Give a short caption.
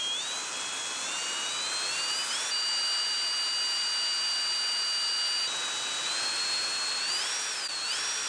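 Power drill with a twist bit boring into the aluminium bottom edge of an iPhone 7: the motor whine climbs in steps, holds steady.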